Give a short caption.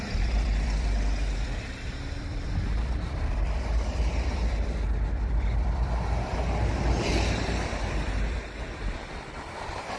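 Road vehicle noise: a steady low rumble of motor traffic.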